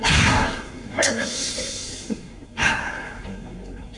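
A man sighing and breathing out heavily, three breaths with short pauses between them, the first the loudest.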